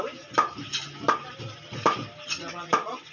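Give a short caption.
A wooden club hammering the back of a large knife blade to cleave through a blue marlin's body.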